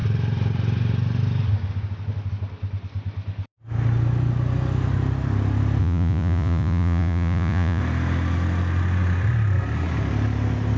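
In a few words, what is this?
vehicle engine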